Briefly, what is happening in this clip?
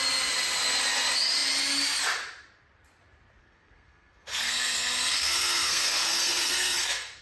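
DeWalt 20V cordless impact driver driving screws into a 2x4 rail.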